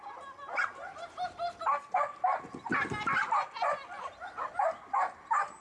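Croatian Sheepdog barking over and over in short, high barks, about two or three a second.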